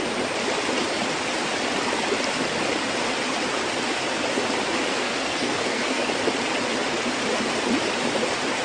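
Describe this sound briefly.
Running water of a forest stream, rushing steadily without a break.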